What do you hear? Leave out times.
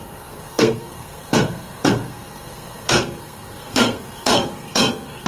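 A hammer tapping repeatedly on the cast-iron cylinder head of a Model A Ford engine to seat it on its new head gasket.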